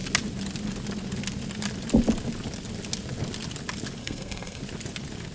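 Wood campfire crackling: scattered sharp pops and snaps over a steady low rumble, with one louder, deeper pop a little over one and a half seconds in.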